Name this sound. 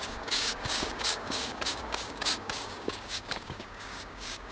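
broom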